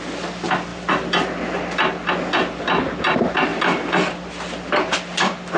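Light, irregular metal clicks and taps, a couple of dozen over a few seconds, from the balance beam and sliding weight of an antique platform scale, from around 1900, being adjusted. A faint steady hum runs underneath.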